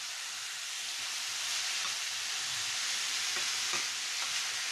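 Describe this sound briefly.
Minced pork sizzling in oil in a stainless steel frying pan, with a metal spatula scraping the pan and clinking against it now and then as the meat is stirred.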